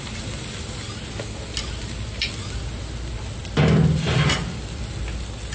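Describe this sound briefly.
Tri-tip sizzling steadily on the grate of a charcoal kettle grill over hot coals, with a few small crackles.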